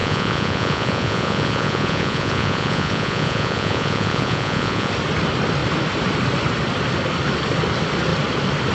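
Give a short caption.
Steady rushing of river water running over a rocky riffle.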